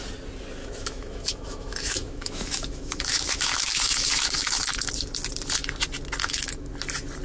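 Foil trading-card pack wrappers crinkling and tearing as they are handled and opened: a busy run of small crackles that is loudest about halfway through.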